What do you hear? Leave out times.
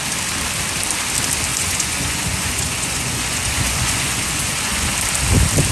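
Heavy rain falling steadily, an even hiss.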